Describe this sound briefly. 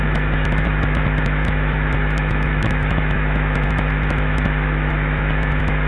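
Steady electrical hum under a hiss of background noise.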